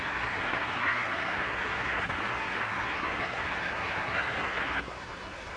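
Steady rushing hiss that drops sharply to a quieter hiss about four and a half seconds in.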